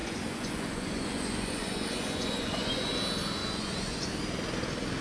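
Volantex Mini Trainstar micro RC airplane's electric motor and propeller in flight: a faint high whine whose pitch drifts slightly, over steady low background noise.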